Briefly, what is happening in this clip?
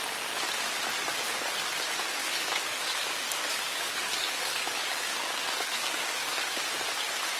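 Cobia steaks frying in oil in a wok.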